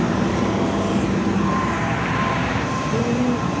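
Steady freeway traffic noise mixed with the low running of heavy-truck engines, with faint high beeps twice in the middle.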